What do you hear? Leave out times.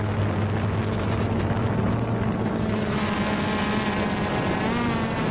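Small multirotor drone's propellers buzzing steadily as it hovers.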